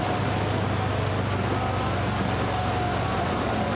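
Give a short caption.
Motor vehicle under way: a steady engine hum and road noise with a faint wavering whine, unchanging throughout.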